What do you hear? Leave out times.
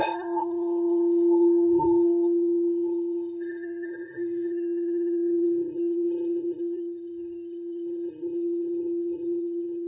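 Crystal singing bowl ringing with one low, steady tone that swells and fades in slow waves.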